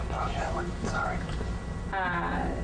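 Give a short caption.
A speaker's hesitation pause: a click and faint, soft voice sounds.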